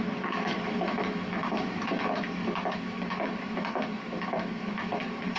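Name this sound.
clicks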